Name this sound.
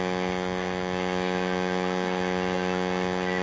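hum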